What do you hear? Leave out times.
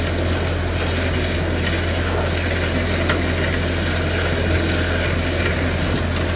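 High-pressure water jet blasting sludge off the inside of a vacuum truck's steel tank: a steady hiss and splash over the constant low drone of an engine running.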